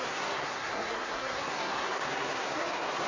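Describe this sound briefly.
River water rushing over shallow rapids.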